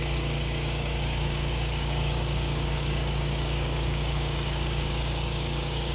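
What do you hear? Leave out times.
The 459 cc SUA 460 petrol engine of an Aipower APW 4400 high-pressure washer running steadily, its note shifting several times, with a steady hiss.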